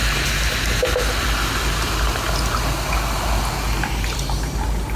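Sparkling water fizzing over ice in a glass mason jar just after pouring, a faint hiss that dies away over a few seconds. A couple of light clinks sound about a second in.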